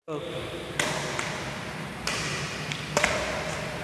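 Badminton racket strikes on a shuttlecock during a feeding rally: sharp, short hits roughly a second apart.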